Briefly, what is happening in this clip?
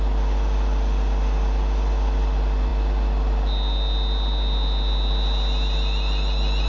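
East Midlands Railway Class 360 electric multiple unit moving off with a steady low rumble.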